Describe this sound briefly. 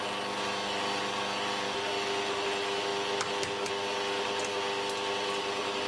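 Bosch stand mixer running at a constant speed, a steady motor whine, its beater creaming butter and sugar in a stainless steel bowl.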